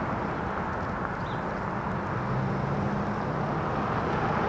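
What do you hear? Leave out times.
A car passing by on the street.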